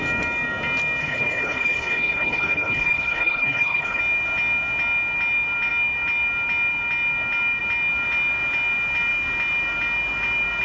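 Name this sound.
level crossing bell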